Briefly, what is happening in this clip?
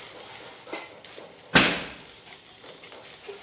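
Meat sizzling on a wire grill rack over a clay charcoal stove, with scattered sharp pops and crackles.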